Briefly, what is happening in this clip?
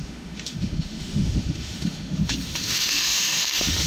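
Campfire cooking: a few light clicks and knocks of utensils on the pans over a gusty low rumble of wind on the microphone.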